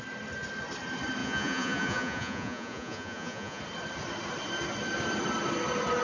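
ČD RegioPanter class 440 electric multiple unit rolling past along the platform. Its wheels and running gear rumble, with several high, steady whining tones over the top. It grows louder as the cars go by, peaking about one and a half seconds in and again near the end.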